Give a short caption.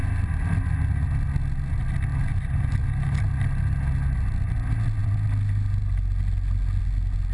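Polaris 800 twin ATV engine running under the rider, its low note rising and falling as the throttle changes over rough trail, with a few brief rattles from the machine.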